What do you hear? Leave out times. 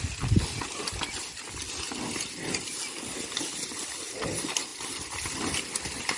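Nelore cattle feeding on freshly cut capim-açu grass: rustling and crunching of the grass as it is handled and chewed, with a few soft knocks.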